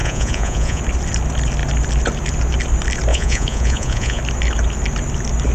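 Opossum chewing chicken meat close to the microphone: faint, irregular wet smacking and clicking over a low steady hum.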